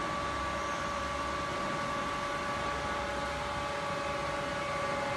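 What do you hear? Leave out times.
Workshop machinery running steadily.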